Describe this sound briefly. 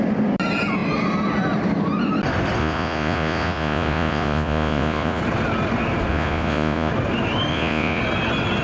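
Steel roller coaster train running along its track.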